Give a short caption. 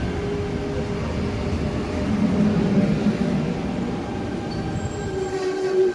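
Sydney Trains T set (Tangara) electric train pulling into the platform and slowing, its rumble growing louder under several steady whining tones that sag slightly in pitch.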